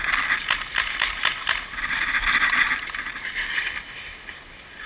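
Paintball marker firing five quick shots, about four a second, starting just under a second in, over a hiss that fades out after about three seconds.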